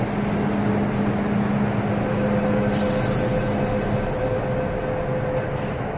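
MTR M-train electric multiple unit standing at an underground platform as its doors and the platform screen doors close, its equipment giving a steady hum with a couple of steady tones.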